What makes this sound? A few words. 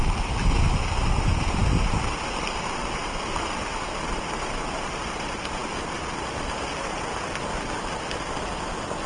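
wind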